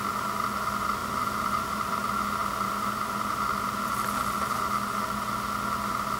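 Steady background hiss with a constant mid-pitched whine and a low hum. Near the end comes a faint click from the shrink-wrapped stack of CD cases being handled.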